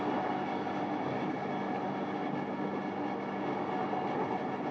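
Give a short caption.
JR East E233-series electric train running, heard from inside motor car MoHa E233-7431: a steady rumble of wheels on rail with clickety-clack from the rail joints.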